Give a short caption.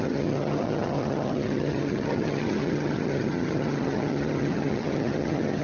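Steady rush of fast-flowing river water, an even noise without breaks.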